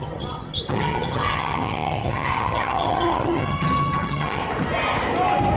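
Basketball game in a gym: a ball bouncing on the hardwood floor and short sneaker squeaks, with crowd and player voices echoing in the hall and a swell of crowd noise about half a second in.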